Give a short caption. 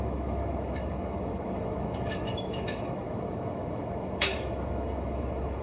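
Scattered light metallic clicks and clinks of hand tools working on a bicycle frame.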